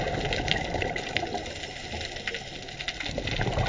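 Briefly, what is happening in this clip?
Scuba diver breathing underwater through a regulator.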